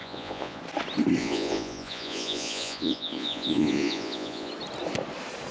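A small bird twittering outdoors: a quick run of high chirps about one and a half to two and a half seconds in, with a few soft low thuds.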